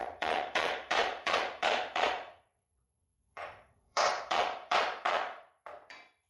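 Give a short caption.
Hammer driving a steel roll pin into a metal shim resting on a wooden block.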